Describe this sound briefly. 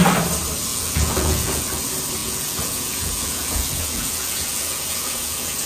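A steady hiss with a few sudden knocks.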